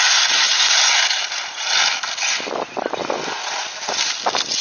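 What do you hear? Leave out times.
A 1/8-scale RC8 off-road buggy converted to brushless electric drive, running on a dirt track.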